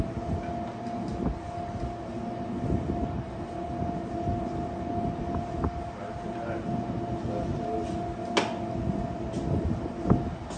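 Steady low machine rumble with a constant hum, and a couple of sharp metallic clicks near the end.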